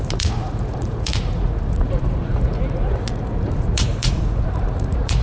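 Tavern ambience of eating and drinking: a low, steady background murmur of voices with about half a dozen sharp clinks and knocks of tableware scattered through it.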